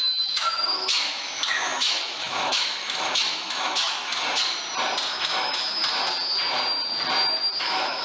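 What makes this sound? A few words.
stationary engine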